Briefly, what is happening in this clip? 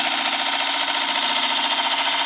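Wood lathe running while a 3/8-inch bowl gouge cuts the inside of a spinning bowl.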